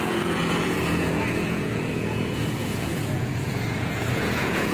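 A motor vehicle engine running steadily in the background, its hum fading about halfway through.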